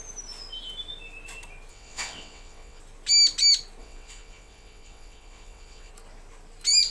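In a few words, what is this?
prinia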